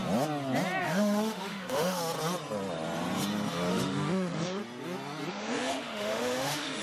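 Several small youth dirt bike engines revving up and down over each other as the bikes pull away across the grass, the pitch rising and falling repeatedly.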